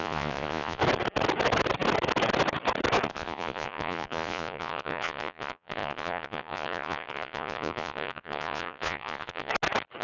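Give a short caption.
Wind and road rush on a motorcycle-mounted camera's microphone while riding at speed, loud and steady, cutting out for an instant several times.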